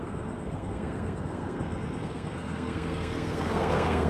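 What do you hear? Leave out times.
Boeing 737-300's CFM56-3 jet engines on final approach.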